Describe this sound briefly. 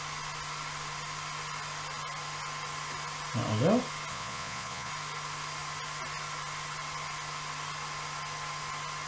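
Cooling fan of a Genmitsu Jinsoku LC40 10-watt laser engraver running steadily, a continuous whoosh with a low hum, while the machine sits idle. Three brief murmured vocal sounds from a man come through over it.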